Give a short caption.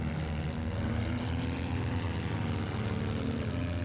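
Engines of several junk cars racing, revving up and down, their overlapping engine notes rising and falling.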